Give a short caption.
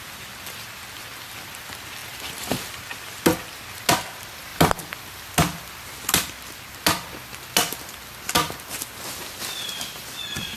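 Hatchet chopping wood.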